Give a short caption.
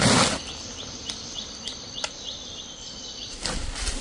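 Dry, dead banana leaves rustling and crackling underfoot as a person shifts and steps through thick leaf litter.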